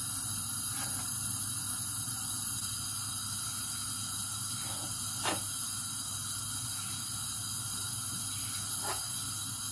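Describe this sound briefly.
Large chef's knife cutting a thin sheet of dough into strips on a hard countertop, its blade knocking sharply on the counter a few times, with a steady background hiss throughout.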